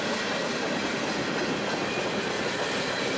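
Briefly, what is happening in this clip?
Freight train cars rolling past at close range: a steady rumble and rattle of steel wheels on rail with clickety-clack over the joints and faint thin wheel squeal.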